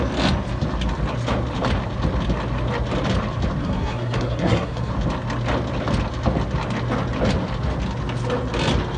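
Antique copper rocker-tub washing machine running, the tub rocking back and forth with a steady mechanical clatter of irregular clicks and knocks over a low hum.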